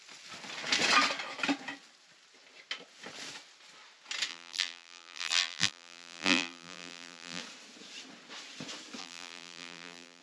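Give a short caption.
Metal clinks and knocks as a small steel wood stove and its stovepipe sections are handled and fitted together.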